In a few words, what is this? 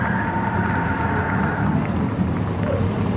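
car engine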